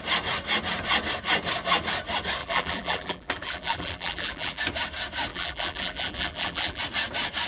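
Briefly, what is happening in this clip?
Hand hacksaw cutting through a thick-walled aluminium tube held in a vise.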